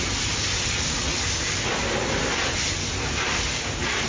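Steady hiss of water running from a garden hose onto a wet tiled floor, with a few soft splashes of a sponge being worked in a bucket of soapy water.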